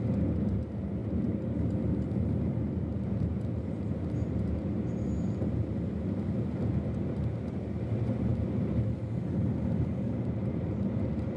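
Steady road and engine rumble heard from inside a moving car in traffic, with a brief beep near the end.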